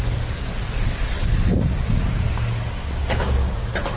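Wind rumbling on a handheld phone's microphone, with a brief thump a little before halfway and a couple of sharp clicks near the end.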